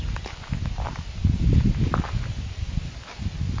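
Footsteps on a dirt and gravel driveway: a few irregular low steps with small scuffs and clicks, heaviest in the middle.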